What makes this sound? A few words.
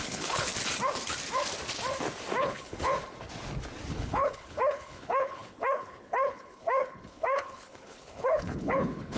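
dog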